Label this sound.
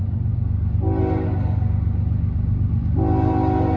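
train horn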